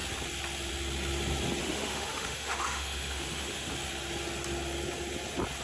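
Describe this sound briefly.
Kubota KX080-4 excavator's diesel engine running under hydraulic load as the arm and tilt-rotator grapple move. A steady tone comes and goes over the engine drone, with a few sharp knocks.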